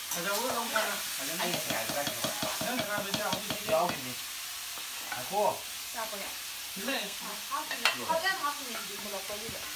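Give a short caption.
A long wooden spoon stirring and scraping curry in a metal pressure-cooker pot, with irregular knocks and scrapes against the pot's sides.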